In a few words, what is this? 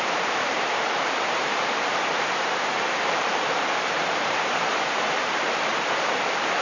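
river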